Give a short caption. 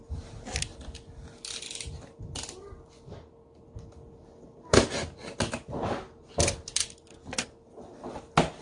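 A cardboard shipping box being cut open with a box cutter: irregular knocks, scrapes and rustles as the blade slices the packing tape and the cardboard is handled.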